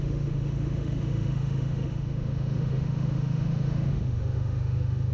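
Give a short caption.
Honda 125 motorcycle's single-cylinder four-stroke engine running steadily under way, heard from the rider's seat.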